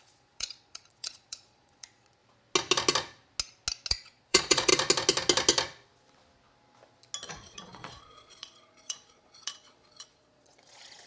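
A metal spoon stirring tomato paste into broth in a glass measuring cup, clinking and scraping against the glass. There are scattered clinks and two loud spells of fast stirring, about two and a half and four and a half seconds in.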